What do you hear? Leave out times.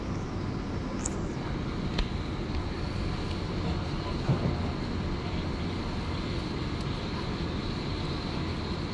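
Steady rumble of a moving electric passenger train heard from inside the carriage.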